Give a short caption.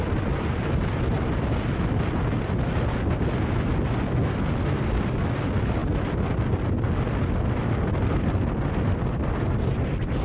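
Kawasaki Ninja 400 parallel-twin engine running steadily as the motorcycle rides along at road speed, with wind rushing over the microphone.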